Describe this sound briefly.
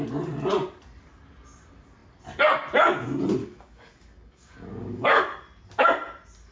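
Newfoundland puppy barking in short bursts, several barks in a cluster.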